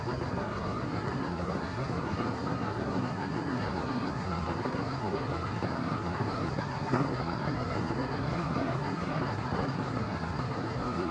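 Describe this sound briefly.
A heavy vehicle's engine running steadily, heard from on board.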